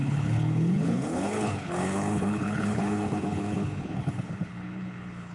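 A BMW E30 with a swapped-in M60 V8 accelerating away. The exhaust note rises in pitch about a second in, then holds with a throbbing pulse and fades as the car drives off.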